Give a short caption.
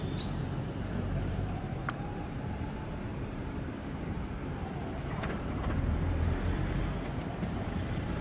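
Steady low rumble of road vehicles.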